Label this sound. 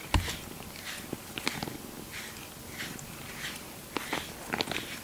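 grooming brush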